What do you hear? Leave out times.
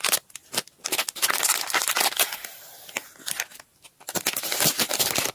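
Nutella B-ready snack wrappers being torn open and crinkled by hand, in repeated bursts of rustling and tearing with short pauses between them.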